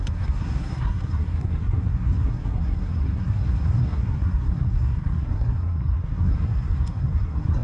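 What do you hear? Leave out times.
Steady wind rumble on the microphone at the water's edge, with small waves lapping at the sand and a few faint clicks.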